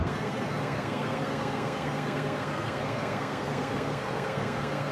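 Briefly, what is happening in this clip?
CBC HS 90/21 synchronised hydraulic press brake running: a steady, even rushing noise from its hydraulic power unit.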